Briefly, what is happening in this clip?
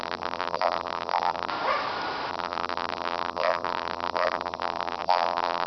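A young husky giving short, sharp yips, about eight of them at uneven intervals.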